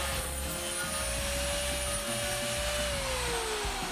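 Electric angle grinder running and cutting an old curtain rod to length, a steady whine over a hissing cut. About three seconds in it is switched off and the whine falls in pitch as the disc spins down.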